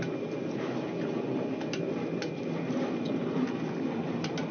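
Eggs being cracked on the rim of a steel pot: a few sharp, separate clicks over a steady low rumble.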